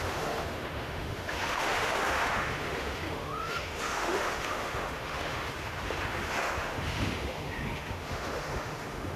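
Small waves washing up a shingle beach, a soft swell of surf every couple of seconds, over a low rumble of wind on the microphone.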